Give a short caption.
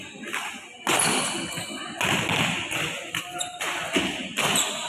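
Badminton rally.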